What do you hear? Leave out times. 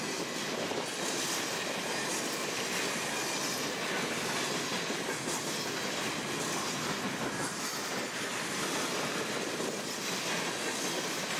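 Freight train hopper cars rolling past at close range: a loud, steady, unbroken noise of steel wheels running on the rails.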